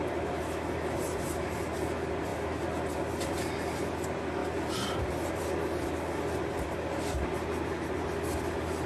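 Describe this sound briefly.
Hand sanding of a painted alloy wheel: steady rubbing of abrasive over the rim and spokes, scuffing the old finish so the new paint will key.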